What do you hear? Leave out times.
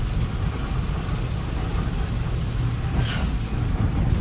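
Steady low rumble of vehicle traffic.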